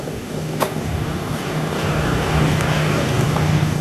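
A steady engine hum in the background, growing a little louder, with one sharp click about half a second in.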